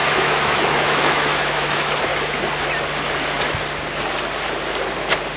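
Small waves washing on a sandy beach: a steady wash that eases off slightly, with one short click near the end.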